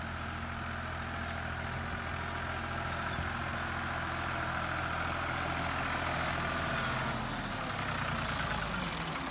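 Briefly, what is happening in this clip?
Ford 4610's three-cylinder diesel engine running steadily under load, pulling a disc harrow.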